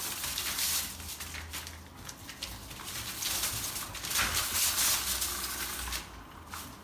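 A Maine Coon kitten and a ferret scuffling and rustling as they scramble over artificial turf and a fabric cat-toy mat. It comes in irregular bursts, loudest at the very start and again around four to five seconds in.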